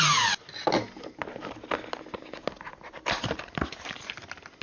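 A small knife slits the tape seal on a thin cardboard box: a short, loud zip falling in pitch at the start. Then quiet cardboard rustling and a couple of sharp clicks as the box flaps are opened.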